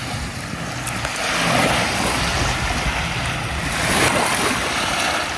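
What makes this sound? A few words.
ocean waves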